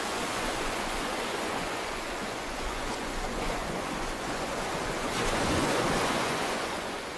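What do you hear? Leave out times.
Sea waves washing onto a sandy beach: a steady hiss that swells and fades several times.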